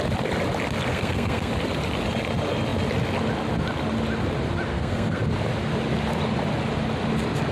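Steady rushing outdoor noise with a faint, steady low hum underneath and a few light knocks.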